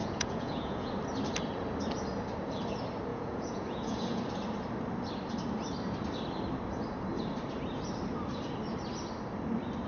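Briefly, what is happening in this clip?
Small birds chirping in short repeated calls over a steady low background rumble.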